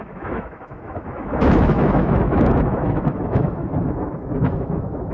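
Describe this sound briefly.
Thunder.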